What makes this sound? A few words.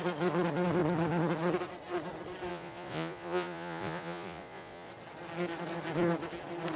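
wasp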